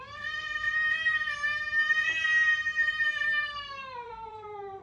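A domestic cat's long drawn-out yowl: one call of about five seconds that rises at the start, holds steady, and sinks in pitch as it fades near the end.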